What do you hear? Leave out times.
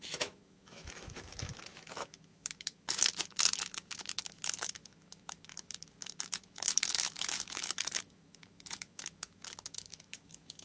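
Plastic packaging bags crinkling as they are handled and unpacked, in irregular bursts with short pauses between them.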